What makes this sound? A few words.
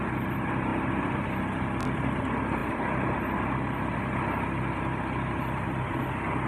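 ATV engine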